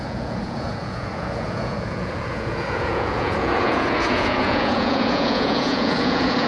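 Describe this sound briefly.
Formation of nine Snowbirds CT-114 Tutor jets flying past, each with a single turbojet.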